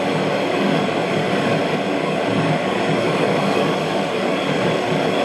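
Gas torch flame burning steadily with an even rushing noise as it heats the steel neck of a scythe blade to red heat for bending.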